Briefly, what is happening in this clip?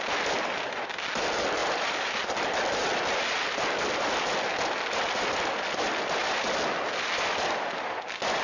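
Fireworks display: a dense, unbroken barrage of launches, bangs and crackling bursts.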